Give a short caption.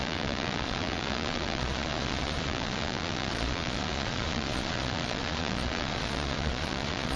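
Grain pouring from a dump-bottom trailer's open gates through the grate into a belt unloader, a steady rushing hiss, with the unloader's conveyor running beneath it.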